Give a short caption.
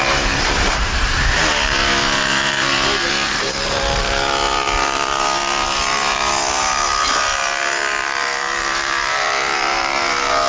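Tram running along its track: steady rumble and rattle of wheels on rails.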